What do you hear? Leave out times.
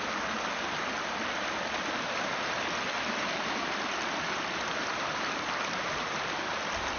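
Muddy pond overflow water rushing and churning over rocks in a shallow channel.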